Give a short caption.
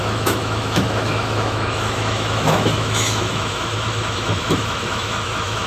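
Mitsubishi Fuso truck's diesel engine idling steadily, heard from inside the cab, with a few light knocks and no clicking left from the freshly adjusted clutch.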